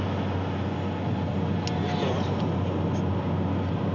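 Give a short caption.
Car driving along a road, heard from inside the cabin.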